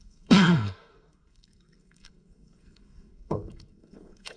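A man's short sigh, falling in pitch, about half a second in, then a few faint knocks and clicks.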